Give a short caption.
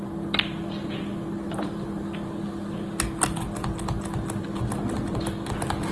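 Computer keyboard typing in irregular runs of quick clicks over a steady low hum.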